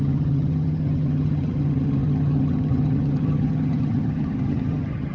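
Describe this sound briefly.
Ford 302 V8, fed by a lawn mower carburetor, accelerating hard through a four-speed manual. The engine note is steady and loud.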